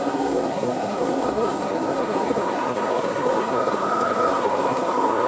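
Helicopter heard from on board as it comes down to land on glacier snow: a steady rushing of rotor and engine noise with a few thin, high whining tones over it.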